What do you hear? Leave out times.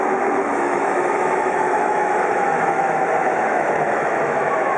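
Rinkai Line 70-000 series electric train arriving at the platform and slowing, with wheels running on the rails. Its whine falls slowly in pitch as it brakes.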